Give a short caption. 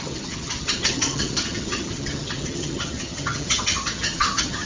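Raw eggs being beaten with wooden chopsticks in a bowl.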